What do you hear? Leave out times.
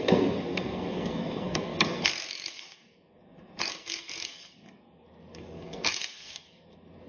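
Cordless drill-driver running in several short spells, backing out seat-track bolts, with clicks and metal rattles between the runs.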